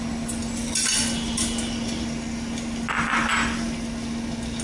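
Whole spices tipped from a glass bowl into a steel pot, with sharp clinks of glass and spices against the metal: a couple about a second in and a quick cluster around three seconds. A steady low hum runs underneath.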